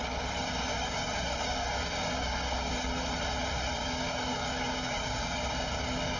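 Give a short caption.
Steady, even hiss at a constant level, with no distinct events.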